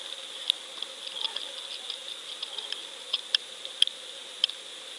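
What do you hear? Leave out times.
Underwater sound picked up through a fishing camera's housing on the line: a steady high whine and a lower hum.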